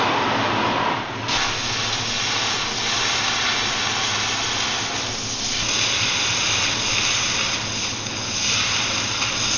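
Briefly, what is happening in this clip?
Oxy-fuel cutting torch hissing steadily as it cuts through steel plate.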